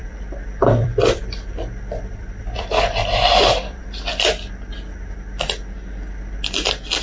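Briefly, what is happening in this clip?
The paper lid of a Samyang Hot Chicken Flavor cup ramen bowl being peeled back by hand: short crinkling, tearing and rustling sounds in scattered bursts.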